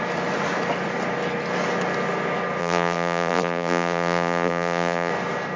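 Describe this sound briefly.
Steady engine hum at an unchanging pitch, with a few small knocks and clicks.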